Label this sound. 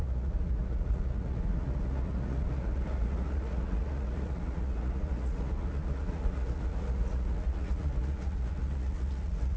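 ship engine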